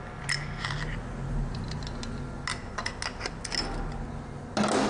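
A screwdriver working inside the steel clutch drum on an automatic transmission's input shaft, making scattered small, sharp metallic clicks, with a louder clatter near the end.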